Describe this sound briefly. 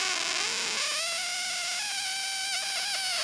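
High-voltage arc from a flyback transformer's output lead jumping to the electrode of a U-shaped glass discharge tube, hissing and crackling.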